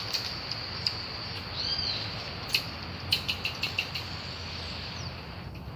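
Marmosets giving short, high chirps, one rising-and-falling call about one and a half seconds in and a quick cluster about two and a half to three and a half seconds in, over a steady high insect drone.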